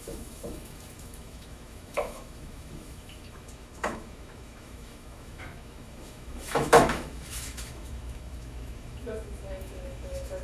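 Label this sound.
frying butter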